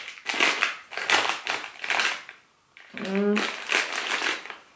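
Plastic snack pouch crinkling as it is pulled and torn open by hand, in bursts over the first two and a half seconds and again around four seconds. A short voice sound comes about three seconds in.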